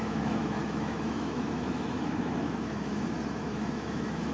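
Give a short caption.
Caterpillar 320D hydraulic excavator's diesel engine running under load as the machine digs and shifts soil: a steady, loud mechanical drone that rises and eases in loudness a few times.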